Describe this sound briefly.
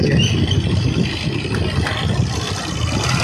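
A motor two-wheeler riding along a road: its engine and the wind of riding make a steady low rumble.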